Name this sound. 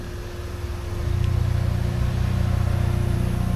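car engine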